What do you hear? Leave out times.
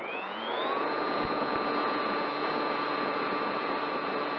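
Electric motor and pusher propeller of a Bixler foam RC plane, heard from an onboard camera.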